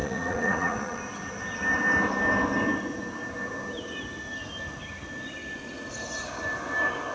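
Airbus A320neo jet with Pratt & Whitney PW1100G geared turbofan engines passing overhead, heard from the ground as a faint, steady jet rumble with a thin high whine, fading gradually as it moves away.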